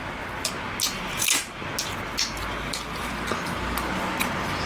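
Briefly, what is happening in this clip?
Close-miked eating.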